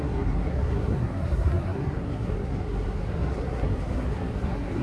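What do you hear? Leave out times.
Konstal 805Na tram running along the track, heard from inside the passenger car: a steady low rumble with a few held humming tones.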